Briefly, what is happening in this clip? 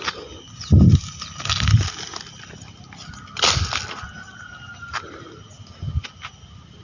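Footsteps on dry soil and handling of a handheld camera: scattered thumps and light crackles over a quiet outdoor background.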